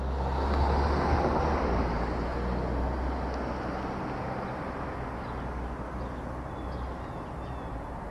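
Street ambience: a vehicle passing, its low rumble and road noise swelling about a second in and slowly fading. A few faint bird chirps near the end.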